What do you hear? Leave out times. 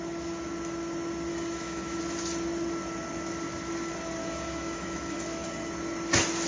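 Automatic self-cleaning litter box running its motor with a steady hum as the globe-shaped drum slowly turns through a cleaning cycle.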